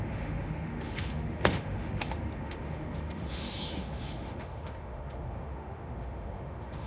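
Scattered light clicks and knocks from a tape measure and metal straightedge being handled on a panel, with one sharper knock about one and a half seconds in, over a steady low rumble.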